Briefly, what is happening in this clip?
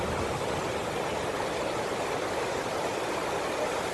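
Muddy floodwater rushing across a road and pouring down the rocky slope above it, a loud, steady rush.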